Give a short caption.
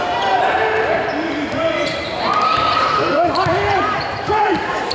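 Live gym sound of a basketball scrimmage: a ball dribbling on the hardwood court, sneakers squeaking, and players calling out, with the echo of a large gym.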